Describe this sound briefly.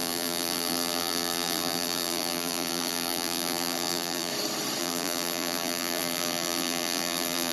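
Horizontal band sawmill running and cutting lengthwise through a log.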